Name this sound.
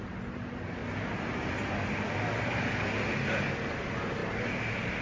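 traffic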